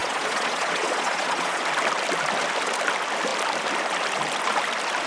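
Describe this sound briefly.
Steady running water, like a gentle stream, at a low even level with no change.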